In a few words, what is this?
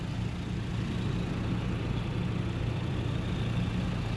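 car engine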